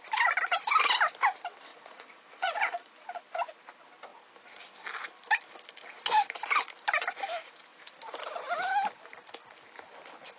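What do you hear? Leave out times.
Close-up eating sounds in scattered bursts: spicy instant hotpot noodles slurped with short squeaky sucking glides, with chewing and sharp clicks of chopsticks and a spoon against the bowls.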